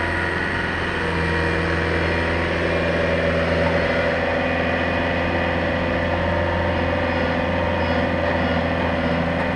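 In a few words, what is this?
utility vehicle engine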